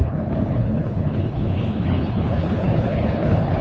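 Steady noise of a large football stadium crowd.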